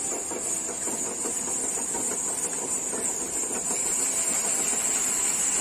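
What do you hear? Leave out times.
Water-powered band-saw mill running, its belt-driven wheels and blade clattering over a steady hiss.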